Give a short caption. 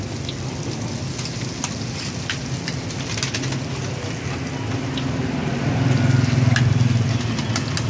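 Battered bananas deep-frying in woks of hot oil: a steady sizzle with many small crackles and pops.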